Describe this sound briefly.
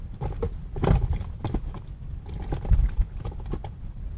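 Wind rumbling on the microphone, with irregular knocks and rustles from gloved hands handling a fishing hook and line close to the microphone.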